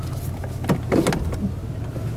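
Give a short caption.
The 1987 Buick LeSabre's 3.8-litre V6, heard from inside the cabin while driving with the hood removed, so the engine is much louder than usual.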